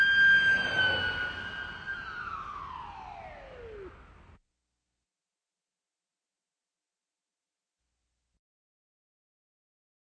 Emergency Ambulance Pass
An ambulance siren passing from left to right.
Ambulance, Alarm, Siren, Emergency